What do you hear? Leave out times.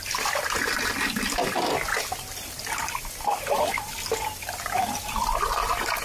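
Water from a garden tap splashing and trickling as plates are washed and rinsed by hand, with small clinks of dishes against each other.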